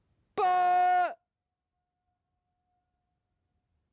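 A man shouts one held, steady note into a deep canyon, lasting under a second. A faint echo of it comes back off the canyon walls about a second later.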